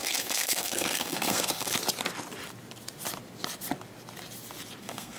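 Trading-card pack wrapper crinkling in the hands for the first two seconds or so, then a few soft clicks of cards being slid and flipped through.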